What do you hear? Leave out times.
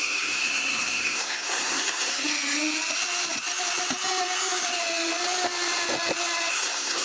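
Handheld rotary tool running at high speed with a steady high whine as its small bit works the aluminium gear housing.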